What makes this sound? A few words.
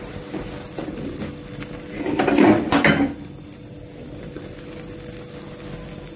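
dishes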